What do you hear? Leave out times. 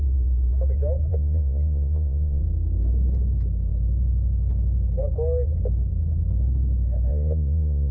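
LS1 V8 engine of a Nissan Patrol GQ running steadily at low revs as the truck crawls over rocks, with scattered knocks and clunks from the vehicle bumping over the rock.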